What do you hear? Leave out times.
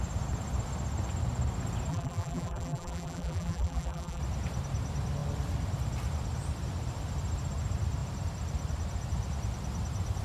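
Insects trilling in a steady, high, continuous buzz.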